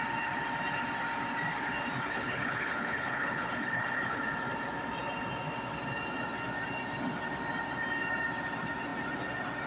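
SANY truck-mounted concrete pump running with its engine and hydraulic drive on, a steady high whine over a constant mechanical rumble.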